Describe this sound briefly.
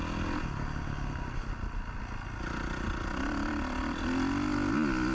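Motocross dirt bike engine running continuously, revving up and down with the throttle as the bike is ridden, heard from a camera on the rider's vest.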